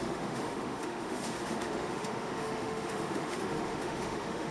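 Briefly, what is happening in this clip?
Cabin noise of a 2004 MCI D4500CL coach under way: steady hum of its Caterpillar C13 engine and tyres on the road.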